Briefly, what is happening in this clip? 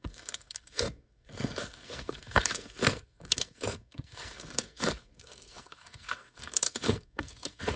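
Hands pressing, kneading and stretching a black butter slime, giving irregular sticky crackles and pops with a few short quiet pauses.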